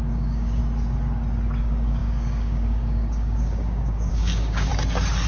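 A steady low mechanical hum, with rubbing and scraping noises starting about four seconds in.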